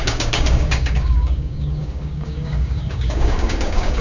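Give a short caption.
Young Muski pigeons cooing in a wire-mesh cage, low wavering calls coming again and again, with scattered clicks and rustles from the birds shifting on their perch.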